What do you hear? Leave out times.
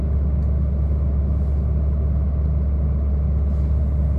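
City bus engine idling with a steady low hum.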